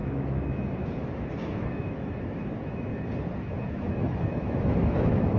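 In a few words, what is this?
train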